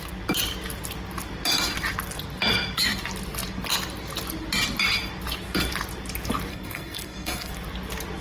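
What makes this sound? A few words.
spoon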